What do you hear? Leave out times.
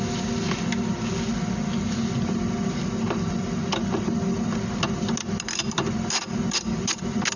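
A steady low mechanical hum runs throughout.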